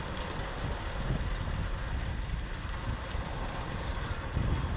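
Wind buffeting the microphone of a handlebar-mounted camera on a moving Flying Pigeon roadster bicycle, over a low rumble from the tyres and frame rolling on the paved road. It grows a little louder near the end.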